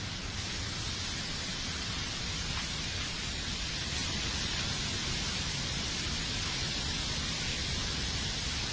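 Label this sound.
floodwater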